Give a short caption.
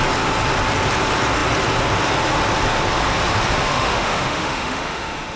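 Lionel O gauge model train running on the layout track, heard from a car riding in the train: a steady rolling rush with a thin steady whine underneath.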